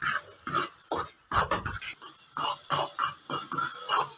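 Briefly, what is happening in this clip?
A fork scraping and clinking against a wok while stirring instant noodles, in a quick run of irregular scrapes.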